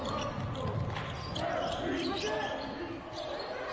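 A basketball being dribbled on a hardwood court, with players' voices calling out faintly.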